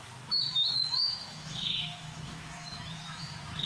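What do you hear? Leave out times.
Short, high-pitched chirping calls, a dozen or so scattered irregularly and some gliding in pitch, over a faint steady low hum.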